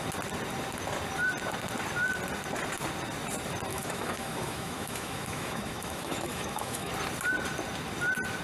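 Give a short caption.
Longan-wood campfire in a Snow Peak fire pit crackling, with irregular sharp pops, two of them much louder than the rest. Short high chirps come in two close pairs.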